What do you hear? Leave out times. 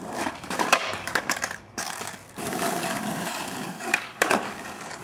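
Skateboard wheels rolling on rough asphalt, broken several times by sharp snaps and clacks of the board being popped and landing in flat-ground tricks.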